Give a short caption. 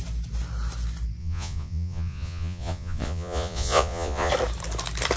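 Plastic shrink-wrap and foil trading-card packs being torn open and crinkled by hand.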